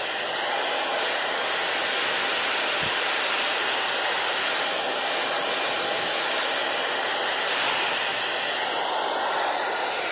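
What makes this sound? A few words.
hair dryer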